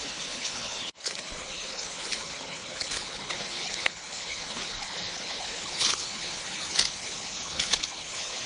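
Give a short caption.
Steady outdoor hiss.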